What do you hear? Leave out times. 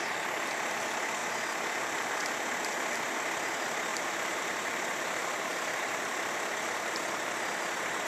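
Fire trucks' diesel engines running steadily at idle, a continuous even noise without any sudden sounds.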